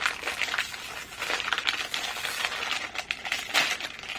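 Foil-lined plastic snack wrapper crinkling and crackling as it is worked open by hand, with many small irregular clicks.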